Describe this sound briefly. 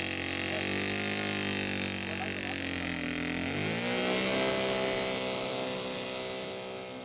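Saito FA-200R3 three-cylinder four-stroke radial engine of a radio-controlled model plane, running at part throttle.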